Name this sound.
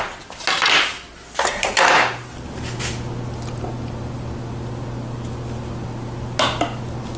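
glue roller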